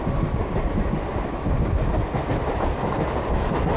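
Chennai suburban EMU local train running at speed, heard from aboard: a steady low rumble of wheels on the rails with irregular knocks.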